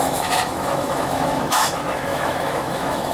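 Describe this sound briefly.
A steady engine-like rumble that slowly grows louder.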